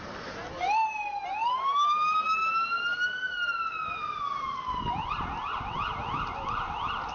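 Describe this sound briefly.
Ambulance siren passing close by.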